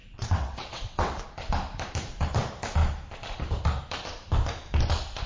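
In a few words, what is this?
tap shoes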